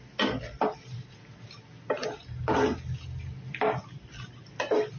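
Wooden spatula stirring whole shell-on shrimp in a frying pan of buttery sauce: a series of irregular scrapes and knocks against the pan and shells, a little under two a second.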